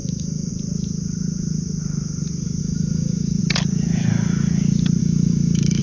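A low engine drone that slowly grows louder, over a steady high-pitched buzz, with a single sharp click about three and a half seconds in.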